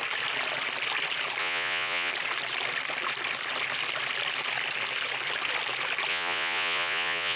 La Source, fontaine bassin artificiel
Rue Alain Fournier, Fontaine dans bassin artificiel à Orléans - La Source (45 - France)
> En construction sur la carte...
Orléans, France, May 2011